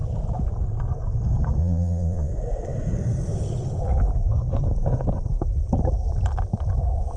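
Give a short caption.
Muffled underwater rumble of lake water moving over a bed of rounded pebbles, heard by a submerged camera, with scattered sharp clicks.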